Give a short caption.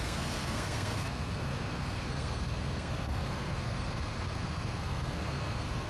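Steady outdoor background noise dominated by a low rumble.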